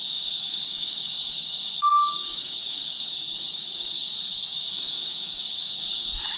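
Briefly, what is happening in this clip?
Steady high-pitched insect chorus.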